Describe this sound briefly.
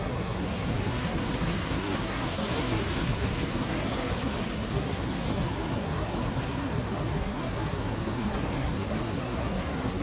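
Steady rush of a waterfall cascading over rocks.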